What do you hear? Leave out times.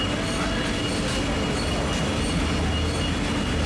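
Steady, loud mechanical background noise: a continuous rumble with a constant low hum and thin high whines that never let up.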